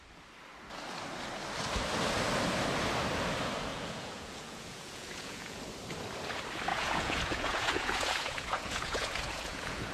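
Surf washing up the beach: a wave's whitewash rushes in about a second in and runs loudest for a couple of seconds, then eases and builds again, with wind buffeting the microphone. Short scratchy crackles come through the wash in the last few seconds.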